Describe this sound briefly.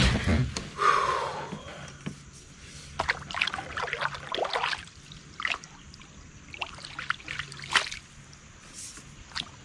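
Canoe paddle strokes.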